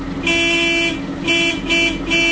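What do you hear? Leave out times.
Vehicle horn honking.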